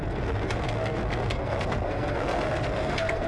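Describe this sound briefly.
Rally car engine running hard under load, heard from inside the cabin, with a whine that rises and falls gently. Loose gravel rattles and ticks against the car's underbody throughout.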